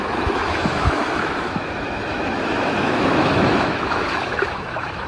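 Small surf waves washing in over shallow sand at the water's edge, a steady rushing wash that swells about three and a half seconds in.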